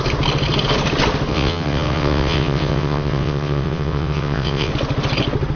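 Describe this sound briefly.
Single-cylinder engine of a KTM Duke motorcycle running steadily at low speed in a low gear, with an even, rapid firing pulse.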